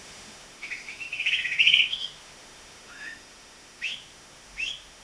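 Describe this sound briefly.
Domestic canary singing faintly.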